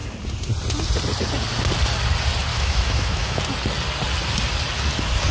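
Sliced mushrooms and onions sizzling in butter in a cast iron pan over an open fire, a steady hiss that swells in about half a second in. A few sharp pops or clicks stand out, the loudest about two seconds in.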